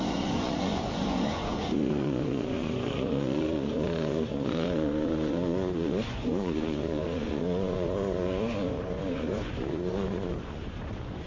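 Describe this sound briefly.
Dirt bike engine under way on a trail, its pitch rising and falling over and over as the throttle is worked.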